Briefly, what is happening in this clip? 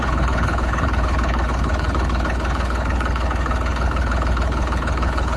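Tractor engine running steadily with a deep, even rumble.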